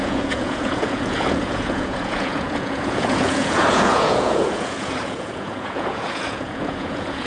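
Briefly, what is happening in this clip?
Wind buffeting the microphone over choppy open sea, with water slapping and splashing around a small boat and surfacing humpback whales.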